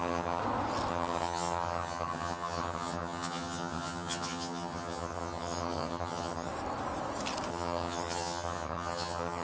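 Aerosol spray paint can hissing steadily as paint is sprayed onto a corrugated metal wall, the hiss slowly swelling and fading as the can moves, with a few faint clicks.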